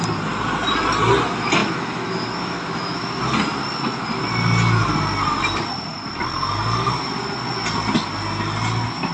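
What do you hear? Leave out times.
Farm tractor engine running under load as it pulls a disc harrow.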